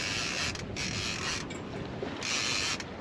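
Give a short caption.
Fishing reel being cranked in fast with its clicker engaged: a dense, steady clicking with a few short breaks, as a line with a fish on it is hauled in.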